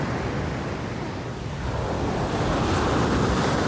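Small waves breaking and washing up a sandy beach, a steady rush of surf that eases about one and a half seconds in and swells again.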